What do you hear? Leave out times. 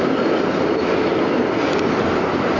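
R142A subway car heard from inside, running at speed through a tunnel: a steady rumble of wheels on rail, with a few sharp clacks over rail joints.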